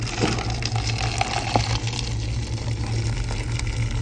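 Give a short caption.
Cup-noodle packaging being handled: the paper-and-foil lid peeled back from the cup, with scattered taps, clicks and scraping over a steady low hum.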